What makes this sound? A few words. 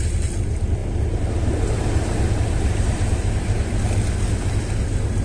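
waves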